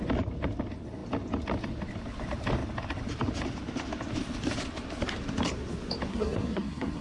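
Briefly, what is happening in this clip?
Bicycle ridden over a rough path: a steady low rumble with wind on the microphone, and frequent irregular rattling clicks and knocks from the bike and mount over bumps.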